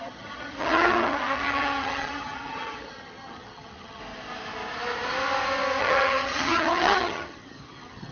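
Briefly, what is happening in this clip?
Quadcopter's four Avroto 770kv brushless motors and propellers whining on a 4S battery, the pitch rising and falling as the throttle changes. There are several loud surges where the pitch climbs sharply, between quieter steadier hovering stretches.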